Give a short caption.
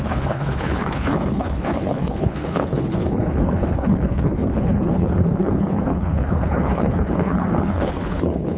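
Wind buffeting the action camera's microphone while riding an electric bike over packed snow, a steady noisy rumble with no engine note.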